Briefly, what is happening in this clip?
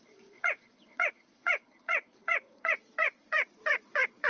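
Little crake calling: a long series of short nasal notes, each dropping in pitch.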